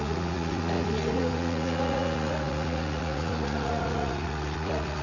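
A vineyard machine's engine running at a steady drone, with a pitched sound wavering up and down over it.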